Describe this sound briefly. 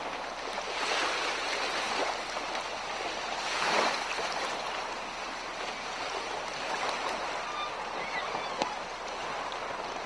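Wind and choppy water on an open lake.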